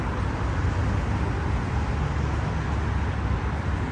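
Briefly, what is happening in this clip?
Steady road traffic noise from a busy multi-lane highway.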